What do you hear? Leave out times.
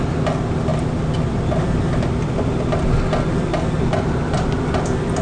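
Cats lapping water at a running kitchen faucet in a stainless steel sink.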